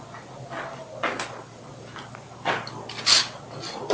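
Steel bar clamp being handled and set against the edge of a metal workbench: a few separate clacks and scrapes, the loudest shortly before the end, over a faint low hum.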